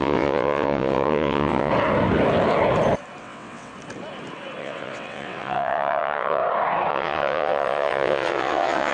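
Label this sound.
jet engine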